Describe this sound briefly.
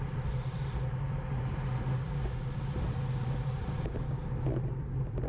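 Steady wind rush and road noise on the microphone of a camera riding on a racing bicycle in a bunch race, with a few faint ticks.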